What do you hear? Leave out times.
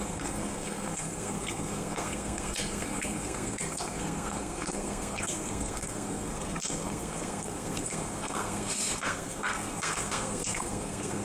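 A person chewing and eating close to the microphone.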